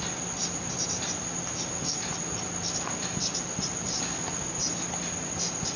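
Marker writing on a whiteboard: faint, irregular short stroke sounds over a steady high-pitched tone and a faint low hum.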